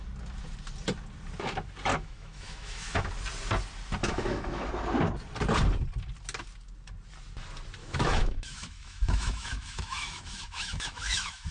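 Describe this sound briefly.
Irregular knocks, thumps and rustling of belongings being handled and packed inside a van, with a steady low hum underneath.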